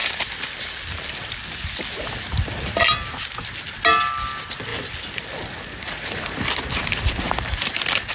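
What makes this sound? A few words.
rustling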